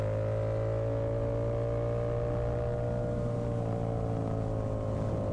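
Motorcycle engine running at a steady cruise, its note rising slightly and then easing off a little about halfway through.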